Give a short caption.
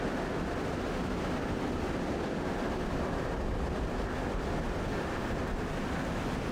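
A ship passing on the canal: a steady low rumble from its engine mixed with rushing water from its wake, and wind buffeting the microphone.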